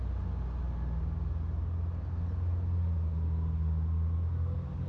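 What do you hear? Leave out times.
Road traffic: a steady low rumble of vehicle engines on a city street.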